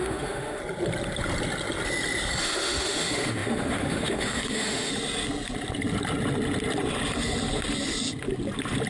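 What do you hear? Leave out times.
Scuba breathing heard through an underwater camera.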